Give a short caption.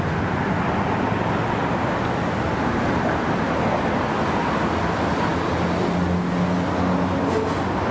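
Steady urban street ambience: a constant, even rush of road traffic noise.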